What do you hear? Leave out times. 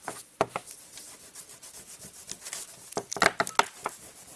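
Cloth rubbing and wiping over painted sheet-metal scale parts, a dense scratchy swishing with scattered sharp clicks.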